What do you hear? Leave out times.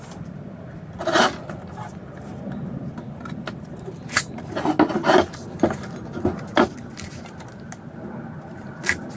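Sharp knocks and clicks of steel bars being handled on a wooden workbench.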